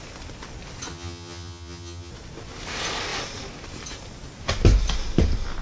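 Backpack being handled and its top lid closed: soft fabric rustling and small clicks, then a few loud, dull thumps about four and a half seconds in as the lid is pressed down.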